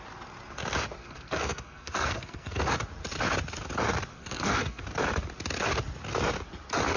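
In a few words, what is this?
footsteps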